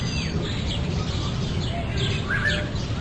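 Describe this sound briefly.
Birdsong ambience track.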